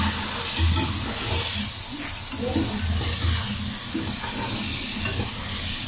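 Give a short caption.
Potato fries sizzling steadily in hot ghee in a wok while a wire skimmer stirs and lifts them out half-fried.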